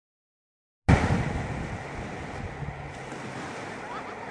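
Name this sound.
ocean waves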